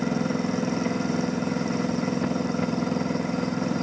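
Mini mill spindle running with a high-speed steel end mill taking a light cut along a metal rod: a steady machine hum with crackling noise in the recording. The hum drops away near the end.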